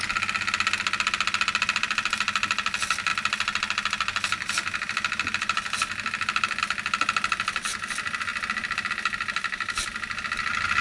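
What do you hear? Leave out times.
REGNER Micro-line model steam engine, a small brass engine with flywheel fed by a vertical boiler, running fast with a rapid, even beat of steam exhaust.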